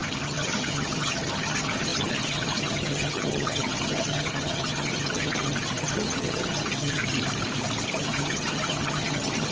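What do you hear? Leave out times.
Small garden waterfall trickling steadily down stacked stones into a koi pond.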